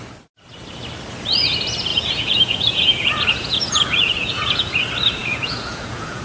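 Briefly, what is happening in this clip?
Birds singing, with rapid chirps and twittering over a soft hiss.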